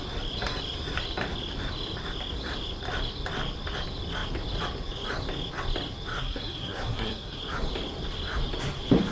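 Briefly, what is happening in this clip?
Stainless steel lid set onto a milk-can still pot and its rim clamps fastened.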